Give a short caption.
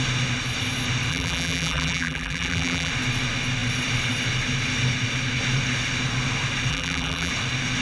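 Motorcycle running at a steady cruising speed, with wind rushing over the bike-mounted camera.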